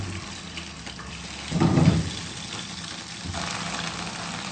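Whole head-on gambas sizzling in hot oil in a frying pan as they are laid in, the sizzle getting louder about three and a half seconds in.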